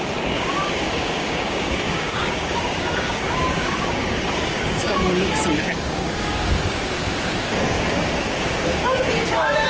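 Steady wind rushing and buffeting over the microphone on an open ship balcony, with faint voices of people chatting in the background.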